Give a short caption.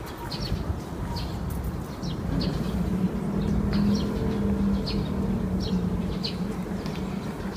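Birds chirping outdoors.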